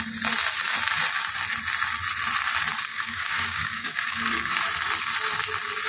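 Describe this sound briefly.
Whole eggplant roasting on a wire mesh rack over an open gas burner flame.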